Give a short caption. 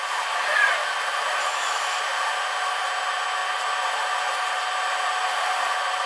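Steady hissing background noise.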